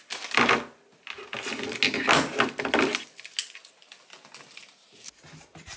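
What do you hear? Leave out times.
Knocks, thunks and rustling as a laptop, its cables and a mouse are picked up from a wooden table and packed into a bag.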